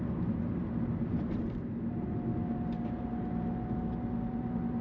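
Car interior noise while driving: steady engine and tyre rumble heard inside the cabin. A faint steady whine comes in about one and a half seconds in.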